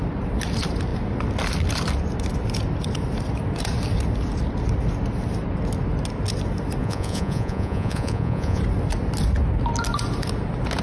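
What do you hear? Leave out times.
Scattered light clicks and rattles of small plastic parts as a hand sorts through a plastic tub of phone repair parts, over a steady low background noise.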